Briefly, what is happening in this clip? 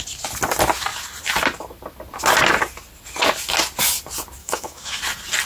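Paper pages of a small children's book being handled and turned: faint rustling and soft taps.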